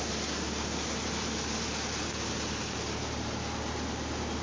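Thresher machine running steadily while crop is fed in by hand: a continuous loud mechanical rush over a steady low hum.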